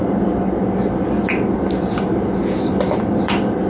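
Someone eating raw cornstarch, with a few sharp clicks from the mouthfuls and the spoon: one about one and a half seconds in and two more near the end. A steady low hum runs underneath.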